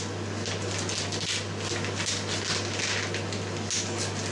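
Plastic vacuum bag crinkling and crackling in irregular bursts as a marinated raw chicken breast is worked into it by hand.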